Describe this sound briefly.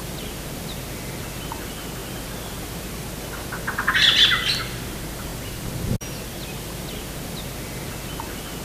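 Small songbirds chirping over a faint steady background.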